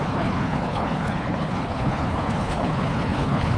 歐厝沙灘, Kinmen County（ - At the beach
At the beach, Sound of the waves
Zoom H2n MS+XY